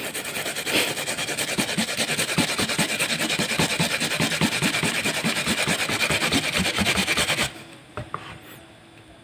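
Peeled taro root rasped back and forth on a wooden-framed hand grater in quick, even strokes. The grating stops about seven and a half seconds in.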